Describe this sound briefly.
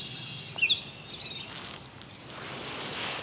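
Soft footsteps on bare rock.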